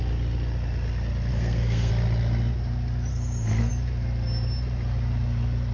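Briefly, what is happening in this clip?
Heavy machinery diesel engine running steadily at an even speed, with a few brief knocks over it.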